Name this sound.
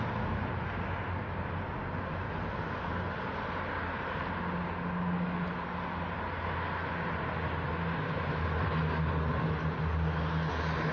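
diesel locomotive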